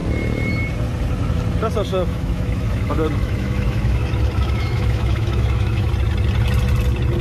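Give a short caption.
A classic rally car's engine running at low speed as it rolls past close by, with people talking around it.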